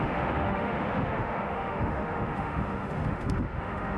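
Formation of Canadair CT-114 Tutor jets flying past, giving a steady jet-engine noise with no breaks.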